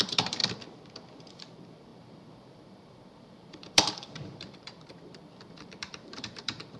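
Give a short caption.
Typing on a computer keyboard: irregular keystroke clicks in quick runs with short pauses, as code is entered.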